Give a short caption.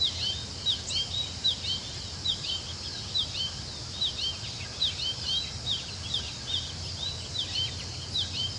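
Small songbirds chirping continuously.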